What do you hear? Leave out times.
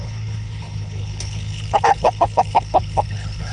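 Rooster calling.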